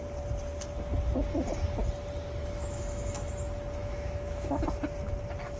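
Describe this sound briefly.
Hens dust bathing give soft, low clucks a few times, over a steady hum and a low rumble in the background.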